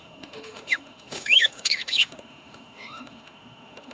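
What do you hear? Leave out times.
Pet budgerigars giving short, sharp chirps that sweep down in pitch, in small bursts of two or three with gaps between them. A faint steady high tone runs behind them.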